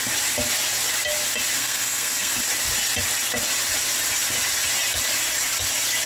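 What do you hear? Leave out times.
Beef strips sizzling in a frying pan as a wooden spatula stirs and scrapes them, with short knocks of the spatula against the pan.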